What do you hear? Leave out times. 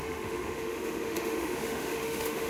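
Mars Hydro 4-inch inline duct fan running at high speed as its controller ramps it up to the top setting of 10: a steady hum with one clear, even tone.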